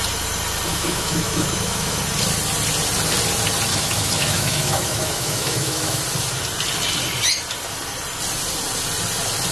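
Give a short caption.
Kitchen faucet running into a stainless steel saucepan as canned red beans are rinsed in it, a steady rush of water filling and swirling in the pot.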